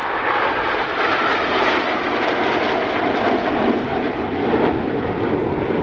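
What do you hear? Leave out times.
Jet noise from a formation of eight KAI T-50 Golden Eagle trainers flying past, each powered by a single General Electric F404 turbofan: a steady, even rushing sound with no single pass standing out.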